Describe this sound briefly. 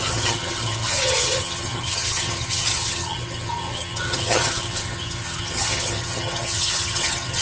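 Water splashing and sloshing in irregular bursts as laundry is rinsed by hand in a tub, over a steady hum.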